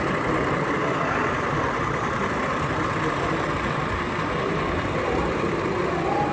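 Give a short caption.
Steady, echoing din of a crowded exhibition hall, many voices blending into one murmur.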